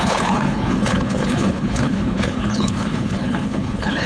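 Footsteps on a dirt road: a soft knock about every half second, over a steady low hum.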